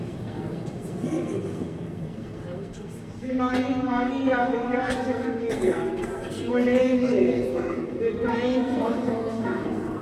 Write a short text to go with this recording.
at the door of the Parish Church dedicated to St Catherine of Alexandria, Misraħ ir-Repubblika, Żejtun. Sound from inside and outside the church, during a street procession. (SD702, DPA4060)